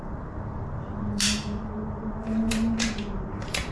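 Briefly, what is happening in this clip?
Caulking gun clicking as its trigger and plunger rod are worked.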